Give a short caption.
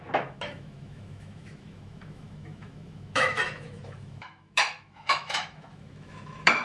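Dishes, glasses and cutlery clinking and knocking as they are handled.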